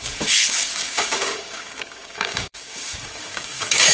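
Dishes being washed by hand at a stainless-steel sink: scattered knocks and clinks of glass and metal pot lids and plates being handled, then a loud short burst of noise about four seconds in.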